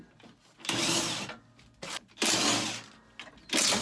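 DeWalt cordless drill with a socket extension running in three short bursts, each starting sharply and fading, as it backs bolts out of a tractor cab's dash panel.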